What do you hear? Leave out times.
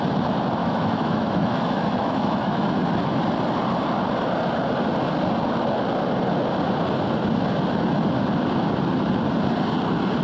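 RS-25 liquid-hydrogen/liquid-oxygen rocket engine firing at steady thrust on a static test stand: a continuous rushing noise that holds one level without a break.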